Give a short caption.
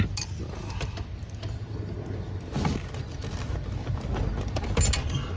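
Pliers working the metal wire hooks of a car seat's lumbar support assembly loose from the seat frame: scattered small metallic clicks and rattles.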